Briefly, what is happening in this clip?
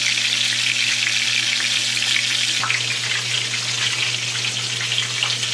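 Batter-coated razor clam pieces sizzling and crackling steadily in hot oil in a skillet, pan-frying over medium heat.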